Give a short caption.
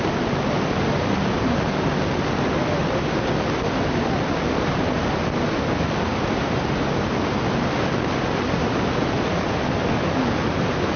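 A steady, even rushing noise with no distinct events and no fireworks bursts.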